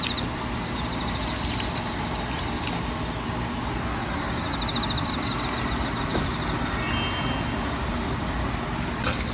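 Steady low rumble of road traffic from a nearby highway, with a few short high trills over it.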